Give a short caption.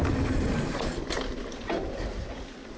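Wind rushing over an action camera's microphone and mountain bike tyres rolling over dirt singletrack, with several sharp knocks and rattles from the bike over bumps.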